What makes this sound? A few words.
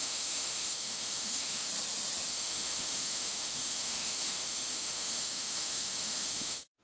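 belt grinder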